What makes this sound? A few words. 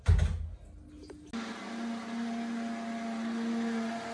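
blender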